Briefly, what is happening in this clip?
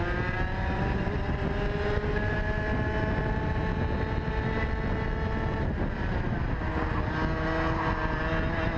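Rotax Max 125cc single-cylinder two-stroke kart engine heard onboard at racing speed.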